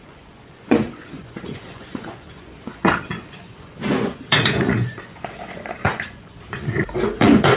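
Dishes, pans and cutlery knocking and clattering: a series of sharp knocks, with the loudest cluster near the end.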